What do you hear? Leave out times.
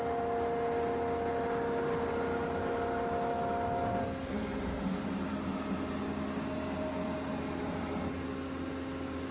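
Mori Seiki SL-65B CNC turning center running under power: a steady hum of several tones.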